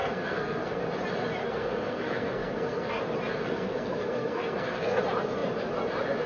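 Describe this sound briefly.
Running noise of a CRH6A electric multiple unit heard from inside the passenger car: a steady hum with rumble underneath that holds throughout. Voices are heard over it.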